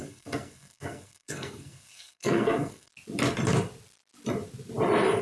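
Plastic K'nex pieces of a model rotary phone knocking and rattling in a series of short handling noises as the handset is lifted and set back on its cradle. The loudest clack comes about three and a half seconds in.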